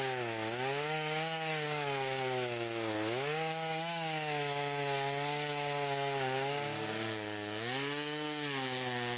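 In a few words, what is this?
chainsaw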